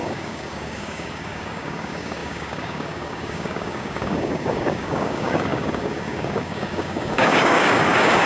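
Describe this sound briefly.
Jet aircraft engines running on a carrier flight deck.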